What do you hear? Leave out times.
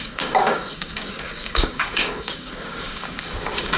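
A run of irregular sharp clicks and knocks.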